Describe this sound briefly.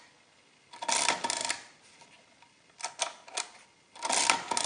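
Multifix E1R mechanical desk calculator, an oscillating-segment machine, clattering through a long division by repeated subtraction. Its operating lever is worked again and again, each stroke a rattle of metal clicks, in six runs with short pauses between them as the carriage is shifted.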